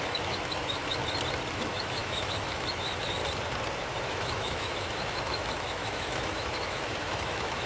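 Model railway grain hopper wagons rolling past on the track: a steady rolling noise with light, rapid clicking from the wheels.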